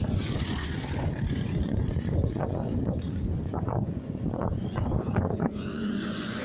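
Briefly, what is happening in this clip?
Motorbike ride with the engine running and wind buffeting the microphone, plus some passing traffic.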